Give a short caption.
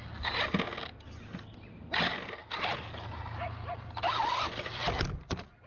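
Arrma Outcast 6S electric RC truck driving in short repeated bursts.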